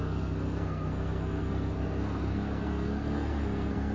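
ATV engine running at a steady speed, a low drone holding a steady pitch.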